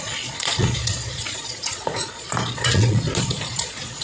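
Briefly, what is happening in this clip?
Chicken wings deep-frying in hot oil: a dense, steady sizzle and crackle.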